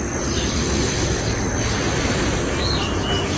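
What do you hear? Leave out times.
Rural outdoor ambience.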